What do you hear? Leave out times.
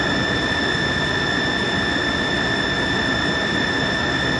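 Lucas Precision 542B-84 CNC horizontal boring mill running under power, its drive giving a steady high-pitched whine with a clear set of overtones that holds at one pitch.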